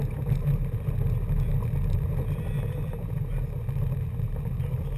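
Car driving on a gravel road, heard from inside the cabin: a steady, loud low rumble of engine and tyres on gravel.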